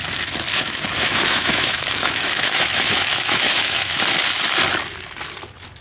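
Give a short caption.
Clear plastic wrapping crinkling and rustling as it is pulled off the camera body, in two long stretches with a short lull between.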